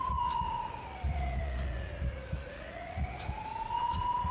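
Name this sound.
siren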